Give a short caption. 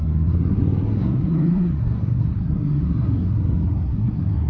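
Kawasaki Vulcan 1700 Vaquero's V-twin engine running steadily while riding on a highway, its pitch rising and falling a few times.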